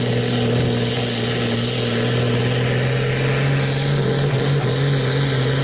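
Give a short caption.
Diesel engine of a standard-class pulling tractor running flat out under heavy load as it drags a weight-transfer sled, a steady drone whose pitch holds level.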